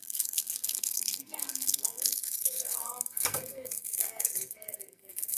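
Plastic card sleeve and rigid toploader crinkling and clicking as a trading card is slid in and handled. A faint voice talks in the background.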